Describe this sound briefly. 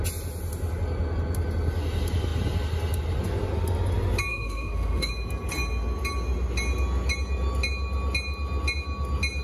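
Diesel-electric freight locomotives, led by an EMD SD40-2M, running and rolling slowly past close by with a loud, steady deep rumble.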